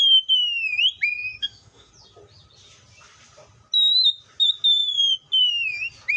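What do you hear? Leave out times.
Oriental magpie-robin singing.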